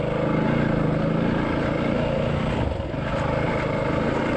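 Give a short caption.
Dirt bike engine running under way on a gravel road, its pitch rising and falling with the throttle, over a steady rush of wind and tyre noise.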